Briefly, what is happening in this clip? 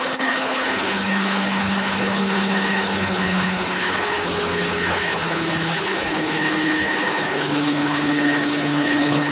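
A vacuum cleaner running with a steady whine and rush.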